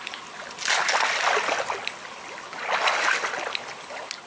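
Water splashing and sloshing in two bursts, about a second in and again around three seconds, with small knocks among them.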